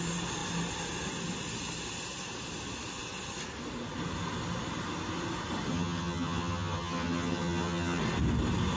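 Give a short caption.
CNC oxy-fuel cutting torch hissing steadily as it cuts through thick steel plate.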